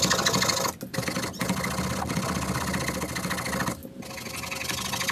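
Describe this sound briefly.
A wooden box rubbed back and forth by hand across a sheet of sandpaper on a bench: a coarse, uneven scraping broken by brief pauses.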